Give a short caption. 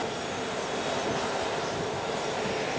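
Steady running noise of a parked Boeing 777-200 airliner at the gate: a continuous rushing hiss with faint steady whines that does not change.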